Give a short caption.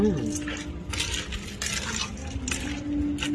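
Metal spoon scraping and clinking against the inside of an aluminium cooking pot as macaroni and vegetables are stirred, in irregular strokes.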